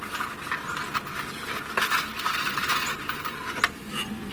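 Small stainless steel screws clinking and rattling as they are handled by hand, with a couple of sharper clicks.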